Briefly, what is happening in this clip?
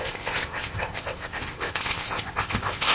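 A dog panting while walking, with irregular crunching steps on a dry, leaf-strewn path.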